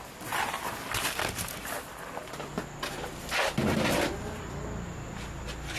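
Woven bamboo basket being handled and lifted off the wall: rustling and knocks, with a louder clatter about three and a half seconds in.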